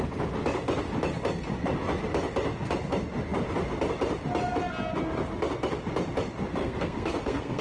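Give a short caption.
Blue ICF passenger coaches rolling past close by with dense clickety-clack of wheels over rail joints.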